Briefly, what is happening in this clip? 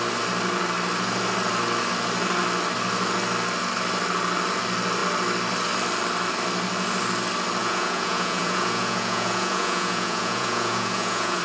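Narrow bench belt sander running steadily with a constant motor hum, its abrasive belt grinding against the steel bar of a T-handle tap wrench with a continuous hiss.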